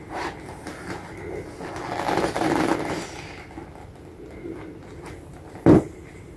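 Inflatable vinyl pool toy being handled, the vinyl rustling for a second or so in the middle, then one sharp click near the end.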